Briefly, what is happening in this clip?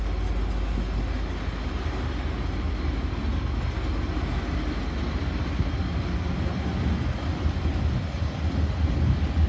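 The Capital Connection, a diesel-hauled passenger train, moving along the platform with a steady low rumble of engine and wheels.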